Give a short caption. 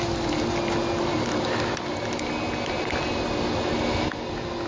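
Steady mechanical hum with a faint held tone, broken by a few light clicks.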